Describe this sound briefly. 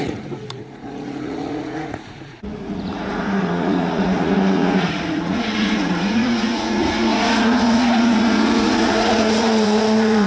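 Rally cars, among them a Seat Ibiza and a Citroën Saxo, driven hard past one after another on a tarmac special stage: engines revving up and down through gear changes and lifting off for the bends.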